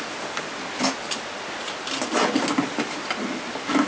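A few light clicks and taps as the hinged chipboard doors of a handmade storage cabinet are closed and pressed shut: one at the start, two more about a second in, and another at the end.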